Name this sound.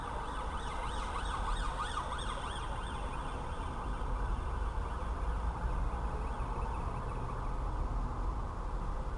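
siren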